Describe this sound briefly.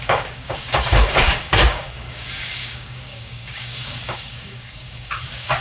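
Movement noises of a person posing in high heels and silk pyjamas, stepping, turning and sitting on a leather futon.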